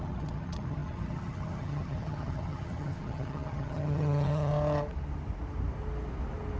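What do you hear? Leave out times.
Steady low rumble of road and engine noise inside a car's cabin at freeway speed.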